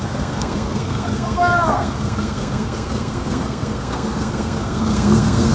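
Slow-moving vans and cars running along a wet street, engines humming over tyre noise. The lead UAZ van's engine grows louder near the end as it comes closer. There is a brief falling-pitched sound about one and a half seconds in.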